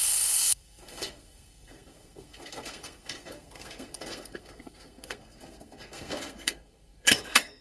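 Pressure cooker venting steam through its valve with a loud hiss at the end of cooking, which cuts off suddenly about half a second in. Then light clicks and knocks of the metal lid being handled, with two sharp clanks near the end.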